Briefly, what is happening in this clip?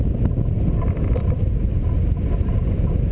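Loud, steady rush of airflow buffeting the microphone of a camera mounted on a hang glider in flight.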